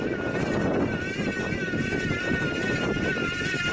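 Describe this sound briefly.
Cyclone 250 W bottom-bracket electric motor whining steadily as it drives the trike's chainset, its pitch wavering slightly.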